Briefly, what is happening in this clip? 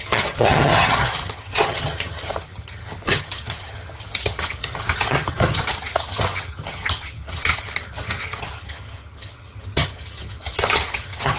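Hands crushing and crumbling balls of reformed gym chalk into loose chalk powder: an irregular run of soft, gritty crunches.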